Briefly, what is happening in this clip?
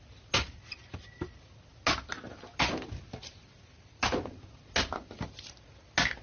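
A freshly re-made hooked chopper (chhen dao) chopping through green bamboo on a wooden block.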